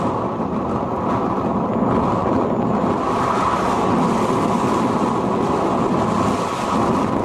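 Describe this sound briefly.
Steady rush of air over an RC sailplane in flight, picked up by its onboard camera's microphone: a loud, even, rumbling noise with no clear pitch.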